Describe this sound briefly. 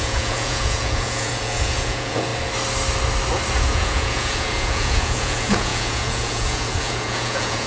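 Land Rover Defender driving, heard from inside the cab: a steady low engine and road rumble.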